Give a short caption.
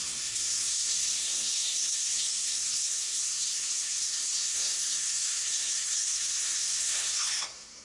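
A few sharp knocks and clunks.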